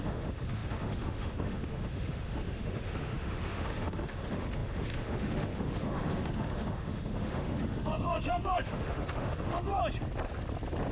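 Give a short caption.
Heavy wind buffeting on a camera microphone mounted on a downhill mountain bike at speed, over the rumble and rattle of the bike on a rough dirt trail.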